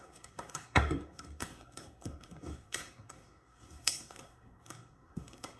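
A white wooden sign frame knocking and tapping against a tabletop as it is pressed together and turned over. There is a sharp knock at the start and another about half a second in, then lighter, scattered taps and clicks.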